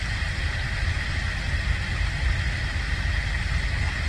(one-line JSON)
{"title": "Kavarskas, Lithuania, underwater near dam", "date": "2017-08-22 15:50:00", "description": "hydrophones near dam", "latitude": "55.44", "longitude": "24.94", "altitude": "59", "timezone": "Europe/Vilnius"}